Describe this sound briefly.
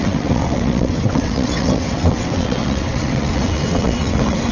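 Bajaj CT100 motorcycle's single-cylinder four-stroke engine running steadily while it is ridden, amid the noise of surrounding road traffic.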